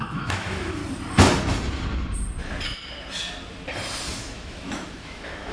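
A heavily loaded barbell (185 kg) comes down onto wooden jerk blocks about one and a half seconds in: one loud crash with a short ringing after it. Quieter clanks and knocks of the bar and plates follow as the bar is handled on the blocks.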